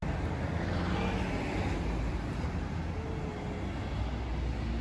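Road traffic on a multi-lane street: cars and vans going by in a steady, loud rumble, with a momentary dropout at the very start.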